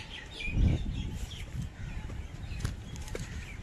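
Small birds chirping repeatedly, with a brief low rumble of wind or handling on the microphone about a second in.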